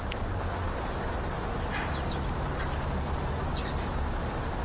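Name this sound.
crow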